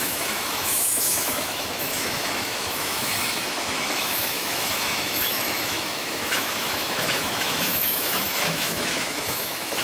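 Loaded container wagons of a JR Freight freight train rolling past close by, a steady loud rumble of steel wheels on rail with clickety-clack over the rail joints. Faint high wheel squeals come and go.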